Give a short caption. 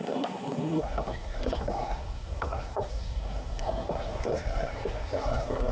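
Sounds aboard a plastic fishing kayak on open water: scattered sharp clicks and knocks of gear against the hull, mixed with short pitched chirping calls.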